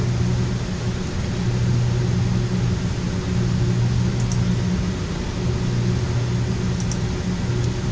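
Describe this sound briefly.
A steady low hum over a faint hiss.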